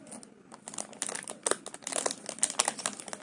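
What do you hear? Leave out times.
Shiny plastic wrapper of a sweets pack crinkling in the hands, in repeated bursts of crackle with quieter pauses between as the pack is handled and turned over.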